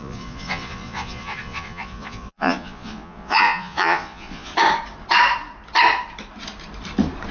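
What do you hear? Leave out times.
Maltese dogs barking.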